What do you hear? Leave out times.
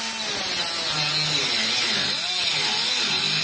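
Pneumatic cut-off tool with a small abrasive wheel cutting through a rusty car-body sheet-metal panel.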